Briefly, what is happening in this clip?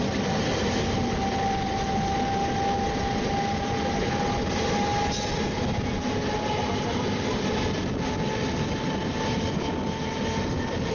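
MEMU electric train running at speed, heard from on board: a steady rumble of wheels on the rails with a few faint clicks. Over it a whine climbs slowly in pitch as the train gathers speed.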